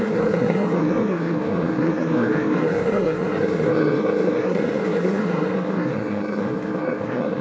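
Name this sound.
engine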